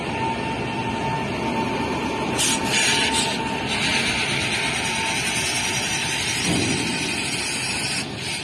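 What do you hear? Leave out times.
A freight train hauled by twin WAG9 HC three-phase electric locomotives approaches and passes close by.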